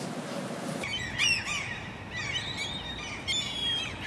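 Birds chirping quietly in the background: a series of short, high, rising and falling calls that begin about a second in.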